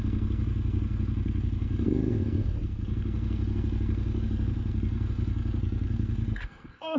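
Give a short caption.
Adventure motorcycle engine idling steadily, with a couple of brief rises in pitch.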